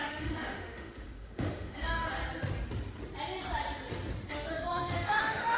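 High-pitched voices calling out across a large hall, with occasional thuds of hands and feet striking the floor mats as children crawl.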